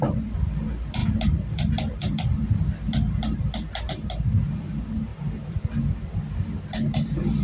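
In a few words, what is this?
screwdriver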